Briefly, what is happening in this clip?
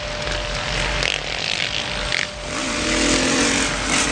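Several motocross bikes racing on the dirt track, their engines buzzing and revving up and down.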